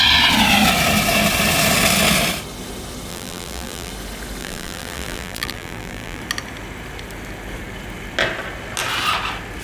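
Liquid nitrogen hissing out of a pressurised dewar's withdrawal tube into a small steel flask for about three seconds, with a whistling tone that falls in pitch, then cut off sharply as the valve is shut. A few light clicks and a short second hiss follow near the end.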